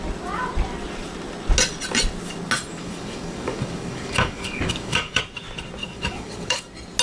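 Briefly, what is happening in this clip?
Chef's knife chopping fresh thyme on a granite cutting board: a string of sharp clicks as the blade strikes the stone.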